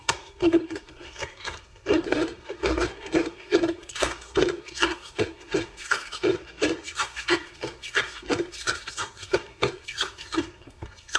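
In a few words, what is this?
ice chewing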